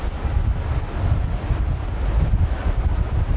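Steady low rumble with a faint hiss, like air moving across a microphone: background noise in a pause with no speech.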